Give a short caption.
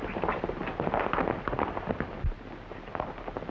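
Horses' hooves galloping in an irregular clatter.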